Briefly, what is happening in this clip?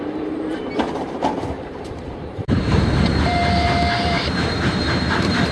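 A passing train hauled by Union Pacific 4-8-4 steam locomotive No. 844: a steady loud rumble and clatter of the train on the rails.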